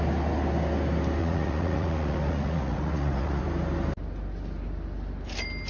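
Loud steady drone of a standing passenger train's diesel engines, with a low hum under it. It cuts off abruptly about three and a half seconds in, giving way to the quieter hum of the carriage interior, with two sharp clicks near the end.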